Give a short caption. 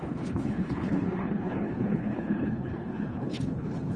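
Scissors snipping and rustling through folded paper.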